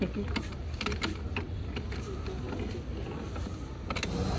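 A few sharp metallic clicks from a socket bar being worked on a bolt of an excavator wheel hub, over a steady low rumble that grows louder near the end.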